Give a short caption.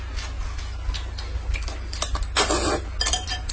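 Eating sounds.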